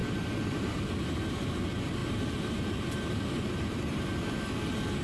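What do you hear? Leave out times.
Boeing 757-300 jet engines running at high power through liftoff and the initial climb, heard from inside the cabin: a steady, loud rumble with a thin whine held above it.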